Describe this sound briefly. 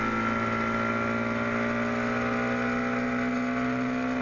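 Vintage racing motorcycle's engine heard from on board, running hard at high revs.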